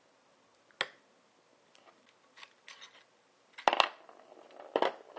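Short pieces of copper pipe clinking against each other and on a hard surface as they are handled: a sharp click, a few light clinks, then two louder clattering knocks near the end.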